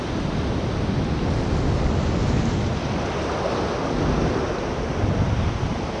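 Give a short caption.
Ocean surf breaking and washing in a continuous rush of water, with wind buffeting the microphone.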